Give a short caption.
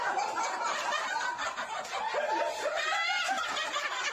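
A small group of people laughing and shrieking together, with excited shouts mixed in, many voices overlapping without a break.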